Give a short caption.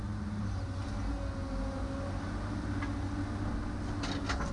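Hydraulic excavator's diesel engine running steadily under load, heard from inside the cab, with higher hydraulic tones shifting in pitch as the boom and bucket work. A few sharp knocks from the digging gear stand out over the drone.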